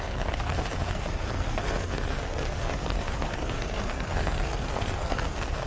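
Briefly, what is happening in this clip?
Steady rain falling on a lake's surface and the grassy bank: an even, unbroken hiss with a low rumble beneath it.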